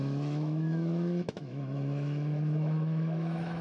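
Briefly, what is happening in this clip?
Rally car engines at full throttle, the revs climbing and dropping through gear changes as the cars pass close.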